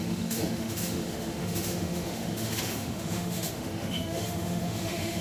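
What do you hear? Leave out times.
Steady mechanical hum of a supermarket's background machinery.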